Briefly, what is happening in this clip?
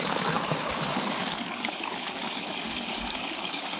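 Water running from the metal spouts of a stone fountain and splashing into the trough below, a steady rushing gush.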